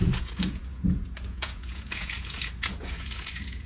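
Plastic laptop keyboard parts, the key frame and its thin mylar membrane sheets, crinkling and crackling as they are handled, in irregular clicks.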